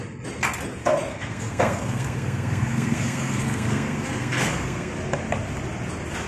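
A cardboard box and a hard plastic tool case being handled as the case is pulled out of the box: rustling with a few sharp knocks and clicks. From about one and a half seconds in, a low steady drone runs under it.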